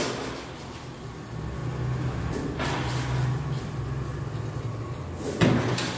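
Sheet-metal cabinet door of a flex printing machine unlatched and swung open with a click and clatter, a further knock about three seconds in, then shut with a loud clunk about five and a half seconds in. A low steady hum runs underneath.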